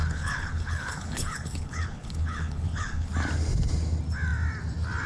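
A bird calls over and over in short arched notes, about two a second. Two low thumps come through, the louder one about three and a half seconds in and another near the end.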